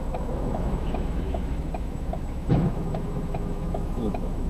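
Car's turn-signal relay clicking steadily, about two to three clicks a second, over a steady low engine and road rumble. A single knock comes a little past halfway.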